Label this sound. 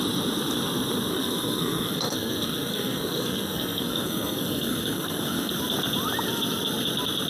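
insects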